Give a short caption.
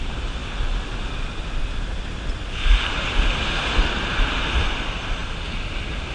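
Ocean surf breaking and washing up a sandy beach.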